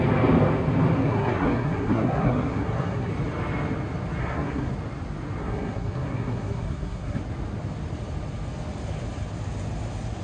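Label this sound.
vehicle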